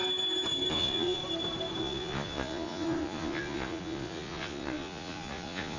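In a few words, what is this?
train wheels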